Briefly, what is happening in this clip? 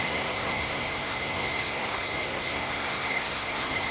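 Art-Tech Falcon 3D, a small 400-class electric RC helicopter, running with a steady high-pitched whine from its motor and drive, heard in a concrete parking garage.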